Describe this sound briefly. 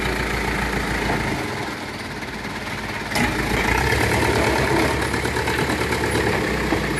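Old dump truck's engine running.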